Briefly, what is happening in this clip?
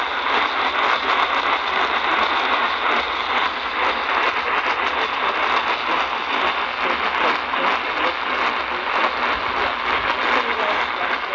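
Steady AM radio hiss and static from an Eton portable radio's speaker, tuned to 950 kHz, with a faint steady high whistle.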